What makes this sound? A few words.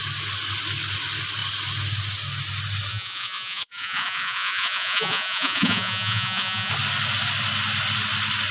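frying food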